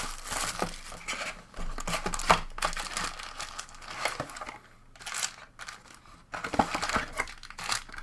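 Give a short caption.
Cardboard trading-card hobby box torn open and foil card packs pulled out and handled, an irregular crinkling and rustling.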